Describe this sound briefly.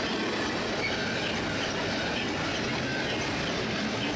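Double-stack container well cars of a freight train rolling past at speed, with steady wheel and rail noise.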